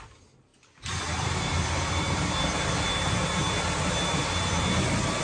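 Dyson cordless handheld vacuum cleaner switching on about half a second in and running steadily: an even rushing motor-and-airflow noise with a faint thin high whine.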